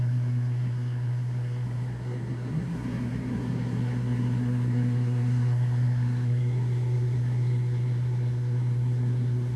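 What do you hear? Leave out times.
Cabin drone of a twin-engine piston aircraft in flight, propellers and engines running steadily with a strong low hum.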